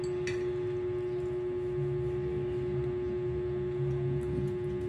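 Steady electrical hum with one clear held tone, and a single faint click about half a second in.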